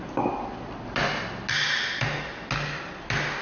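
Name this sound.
pestle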